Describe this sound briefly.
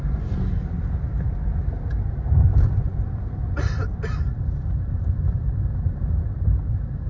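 Steady low road and engine noise of a car driving at speed, heard inside the cabin.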